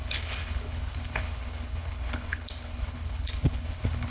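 A few short, sharp metallic clicks of a watchmaker's screwdriver on a small wristwatch movement as the dial screws are loosened and the dial is freed, over a faint steady hum of room tone.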